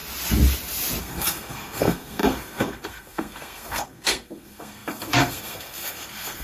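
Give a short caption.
Handling noises: an irregular string of knocks, clicks and cloth rustles as clothes and things at a bathroom counter are moved.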